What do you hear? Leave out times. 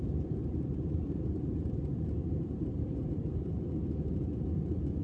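Airliner cabin noise in flight: a steady low rumble of jet engines and airflow, unchanging throughout.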